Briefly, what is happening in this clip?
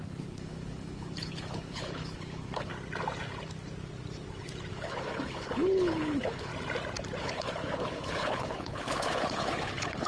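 Water trickling and splashing.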